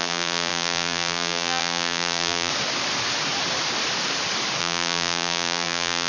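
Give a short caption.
Stream water rushing over sloping rock slabs and down small cascades, a steady, unbroken rush.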